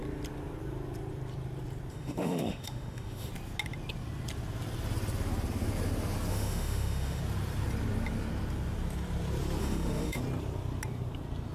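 Road traffic: a vehicle's engine rumble swells and fades in the middle. Spoons clink against ceramic soup bowls a few times, and there is one short loud burst about two and a half seconds in.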